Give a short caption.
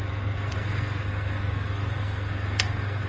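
Steady low hum.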